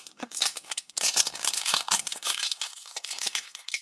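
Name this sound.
plastic wrap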